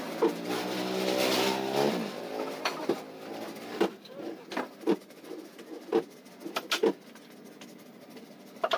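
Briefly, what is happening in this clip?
Hammer blows driving nails into a plywood shelf frame.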